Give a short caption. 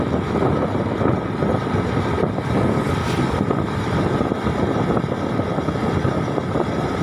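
Steady noise of a moving road vehicle heard from on board: engine and tyre noise mixed with wind, running evenly without change.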